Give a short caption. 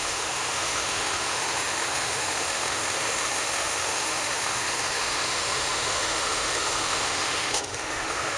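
Ford Super Duty pickup's engine idling steadily, heard close up under the open hood.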